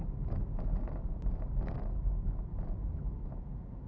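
A car driving on a city street, heard from inside the cabin: a steady low rumble of engine and tyres, with a few brief knocks and clicks scattered through it.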